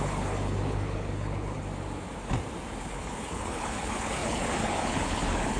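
Two Mini cars drive slowly past in turn. First a Mini convertible passes with a steady low engine hum. Then a Mini Paceman's engine and tyre noise builds as it passes close, with a single sharp click about two and a half seconds in.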